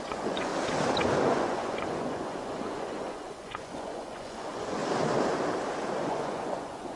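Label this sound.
sea waves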